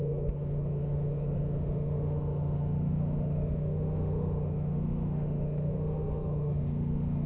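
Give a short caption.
Yamaha R7's parallel-twin engine running at a steady speed through a TOCE full-system exhaust.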